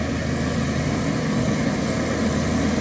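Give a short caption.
Vintage tram approaching along the track and growing louder, with a steady low running hum.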